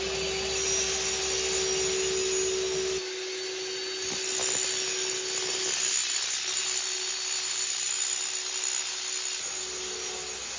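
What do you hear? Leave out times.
A motor-driven extruder running with a steady hum.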